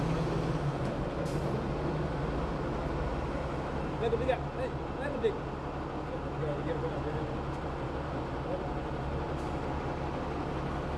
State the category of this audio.
Soundscapes > Urban